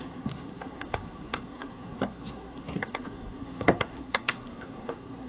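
Light plastic clicks and taps, irregular and scattered, from Play-Doh letter cutters and dough tubs being handled on a tabletop. The loudest clicks come about three and a half seconds in and just before the end.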